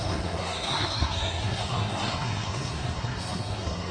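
Echoing gymnasium noise of a youth basketball game: a basketball bouncing on the hardwood court under the general hubbub of players and spectators in a large hall.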